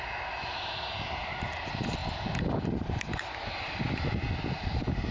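Jet airliner's twin engines running with a steady hiss, joined from about two seconds in by gusty wind rumble on the microphone and a few sharp clicks.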